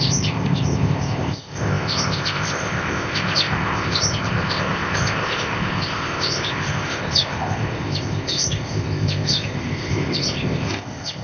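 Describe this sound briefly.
Small birds chirping: many short high chirps throughout.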